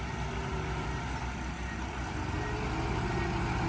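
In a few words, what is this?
diesel engine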